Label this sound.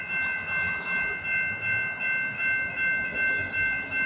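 crossing bell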